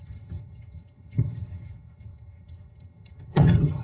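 Items being handled: faint clicks and light rustling, a soft knock about one and a half seconds in, then a sudden loud thump near the end.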